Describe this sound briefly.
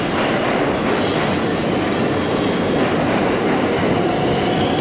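An R160 New York subway train pulling into an underground station, with a loud, steady rumble and rattle of wheels on the rails.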